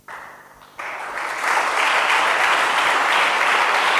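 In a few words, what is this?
audience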